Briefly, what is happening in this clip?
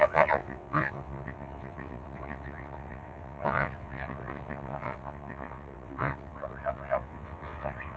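Young African geese feeding on the ground: their bills peck and nibble in many short, irregular clicks, mixed with short calls.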